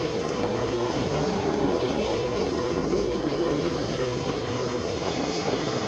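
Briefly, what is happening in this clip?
Twin turbofan engines of an Airbus A321neo running at low taxi power as the airliner rolls slowly, a steady rushing jet drone with a thin, even whine.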